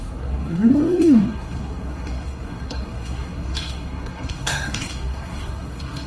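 Eating at the table: a short hummed "mmm" of enjoyment about a second in, rising, holding and falling in pitch. It is followed by a few light clicks of a fork against a plate, one with a brief ring.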